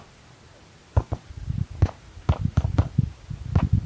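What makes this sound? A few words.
handling noise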